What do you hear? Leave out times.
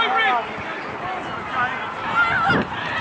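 Distant shouts and calls of rugby players and sideline spectators on an open pitch, several voices overlapping.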